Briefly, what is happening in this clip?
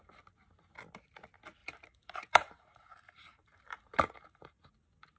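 Fishing jig's packaging being torn and pried open by hand.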